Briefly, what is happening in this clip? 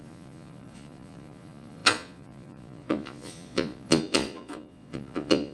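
A series of sharp, irregular metallic knocks and taps on the car's steel bodywork, about two dozen over the span.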